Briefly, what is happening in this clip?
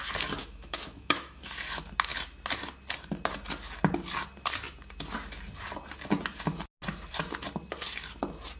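Silicone spatula stirring flour into wet cake batter in a stainless steel bowl.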